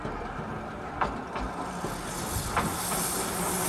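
Narrow-gauge Hunslet saddle-tank steam locomotive drawing close, with a few sharp metallic clicks, then a loud hiss of escaping steam that builds from about halfway through.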